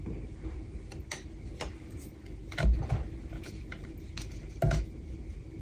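Light taps and clicks of fingers and cardstock on a glass crafting mat as glued paper pieces are pressed down, with two louder knocks about two and a half and four and a half seconds in.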